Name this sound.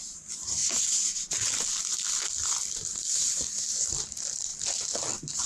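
shrink wrap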